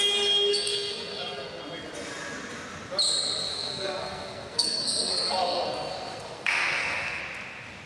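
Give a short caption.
Basketball bouncing on a hardwood gym floor during play, with players' voices calling out, in a large echoing hall.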